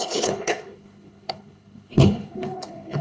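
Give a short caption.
Small clicks and rustles of hands handling a leadcore fishing rig.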